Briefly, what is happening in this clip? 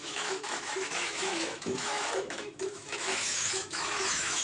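Rasping, scraping noise of styrofoam boxes being handled and sealed with packing tape. It comes in several long strokes with short breaks between them.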